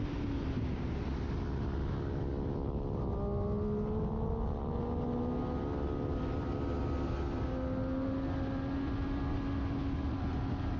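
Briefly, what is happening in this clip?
Motorcycle engine at race pace: it revs up through two quick upshifts, pulls in one long rising sweep.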